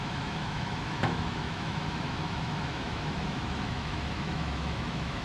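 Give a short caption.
Baileigh bead roller running steadily as a 16-gauge aluminum panel is fed through its dies to roll a joggle step.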